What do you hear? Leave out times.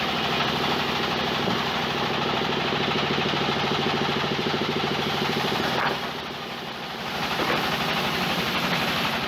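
Large sawmill band saw running steadily while a long log is pushed through it, a loud, even machine hum.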